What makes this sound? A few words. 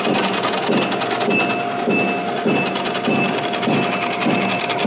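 file on drill press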